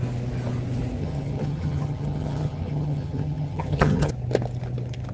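Steady low hum of a large warehouse store, with one loud sharp handling noise about four seconds in and two smaller ones after, as a bag of whole-bean coffee is grabbed from the shelf.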